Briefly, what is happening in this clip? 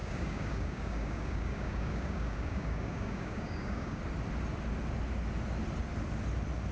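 Steady road traffic on a busy multi-lane toll road: a dense, continuous rumble of cars and trucks, with the engine hum of individual vehicles rising and fading within it.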